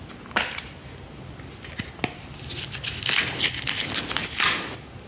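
Small plastic toy makeup compact being handled and opened: a sharp click about half a second in, then a run of crackling and clicking over the next couple of seconds, loudest near the end, as the beaded foam clay inside is touched and pulled.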